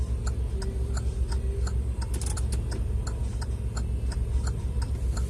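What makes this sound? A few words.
turn signal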